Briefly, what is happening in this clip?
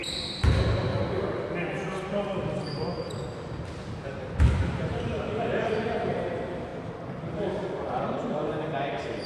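Men talking on a basketball court in a large hall, with a basketball bounced a few times on the wooden floor.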